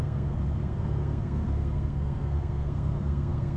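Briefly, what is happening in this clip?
Steady engine and tyre noise of a vehicle driving on a rainy road, a low hum with a constant drone.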